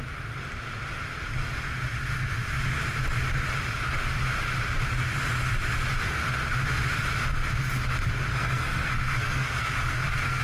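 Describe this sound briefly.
Wind rushing over a body-mounted action camera's microphone on a ski run downhill, with the hiss of skis sliding on groomed snow.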